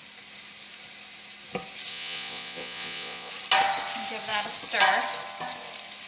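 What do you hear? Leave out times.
Diced onions sizzling in hot olive oil in a large stainless steel pot, a steady frying hiss as they sauté. Several short knocks and clatters sound over it.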